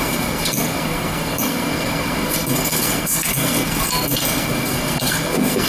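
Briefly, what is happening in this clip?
Mukbang eating sounds: forks clicking and scraping against plates and bowls of egg and spinach salad, with chewing and mouth sounds. A faint steady hum runs underneath.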